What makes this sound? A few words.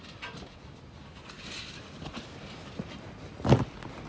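footsteps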